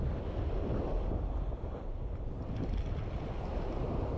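Wind buffeting the microphone over the steady wash of small surf breaking on a sandy beach.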